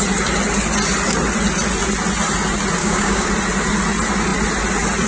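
Honeybees buzzing around an opened hive as a comb frame covered in bees is handled: a steady, even hum.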